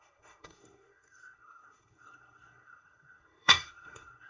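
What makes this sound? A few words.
knife chopping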